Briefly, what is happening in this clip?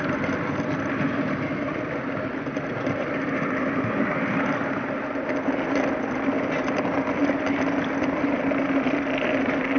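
TT-scale model train running, heard from a camera riding on one of its wagons: a steady motor-like hum with the rattle of wheels on the track.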